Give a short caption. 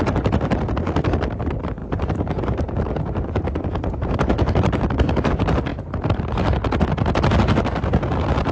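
Wind buffeting the microphone of a vehicle driving at speed, with road noise under it: a dense, rough rush full of rapid crackling.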